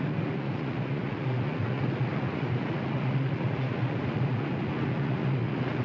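Steady loud hum and rumble of a subway train standing at the platform, several constant low tones over an even noise.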